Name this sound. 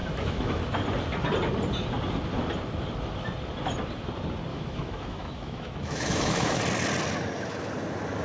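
diesel locomotive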